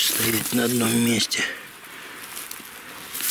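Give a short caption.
Dry grass rustling and crackling as it is parted and pushed aside by hand.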